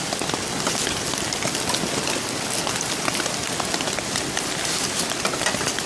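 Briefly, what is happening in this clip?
Steady rain pattering on a poncho shelter overhead, mixed with the small ticks and pops of wet split wood burning in a small wood stove.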